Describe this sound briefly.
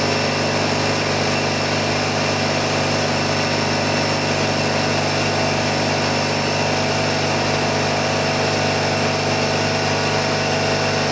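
Laser cutter running steadily, a machine sound with several fixed hum tones.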